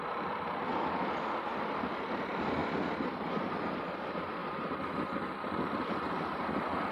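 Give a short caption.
Motorcycle ridden along a highway.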